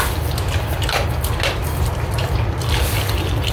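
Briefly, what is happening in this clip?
A Rottweiler chewing a raw chicken back: wet, squishy chewing with irregular crunches of bone, over a steady low rumble.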